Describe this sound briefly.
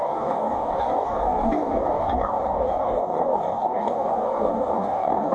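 Muffled underwater pool ambience heard through a submerged camera: a steady rushing water noise, with a few dull low thumps.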